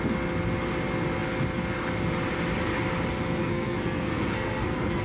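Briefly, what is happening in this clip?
2007 Ford F-450 bucket truck running, a steady mechanical hum with a fixed whine on top.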